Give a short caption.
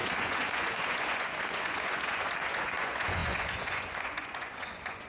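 Spectators in an arena applauding after a won point.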